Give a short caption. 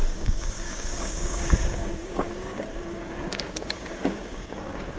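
Electric mountain bike's motor whining steadily under pedal assist. Sharp clicks and knocks come from the bike jolting over a rocky trail, over a low wind rumble on the microphone.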